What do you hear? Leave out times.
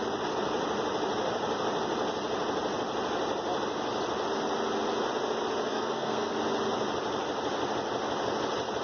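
Steady, loud machine running noise that holds even throughout, with no rhythm or breaks.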